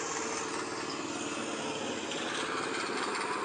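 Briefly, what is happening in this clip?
Police car siren giving a long falling wail.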